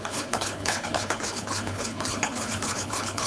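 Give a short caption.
A metal spoon stirring natto and beaten egg in a small bowl, scraping and clicking against the bowl in a quick, continuous run.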